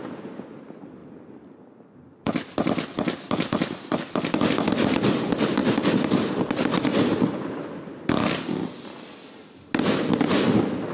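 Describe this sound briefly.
Evolution Fireworks' 'Prometheus' consumer firework cake firing: rapid strings of shots, each with a fading tail as the shells burst.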